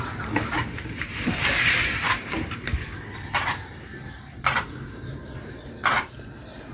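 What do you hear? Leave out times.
A piglet moving about a concrete pen floor scattered with feed pellets: irregular short sharp clicks.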